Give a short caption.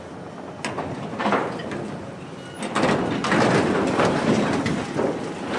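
Corrugated sheet steel of a collapsed grain bin crumpling, creaking and scraping as an excavator bucket crushes it.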